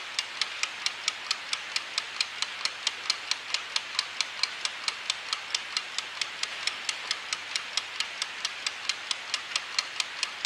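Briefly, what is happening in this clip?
Mechanical wind-up kitchen timer with a plastic case, its clockwork ticking faintly in a steady, rapid, even rhythm as it counts down.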